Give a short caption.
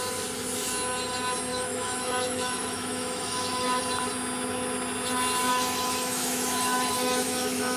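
CNC router spindle running and its carving bit cutting into a wooden door panel: a steady whine with a rushing cutting noise that swells and fades as the bit moves along the carving.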